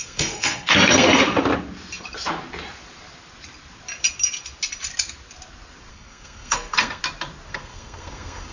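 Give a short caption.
Metal clinks and clatters of a collet, end mill and spanners being handled at a milling machine spindle.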